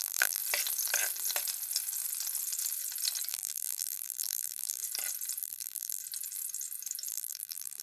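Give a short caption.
Chopped garlic and sliced onion sautéing in hot oil in a wok: a steady sizzling hiss with frequent crackling pops.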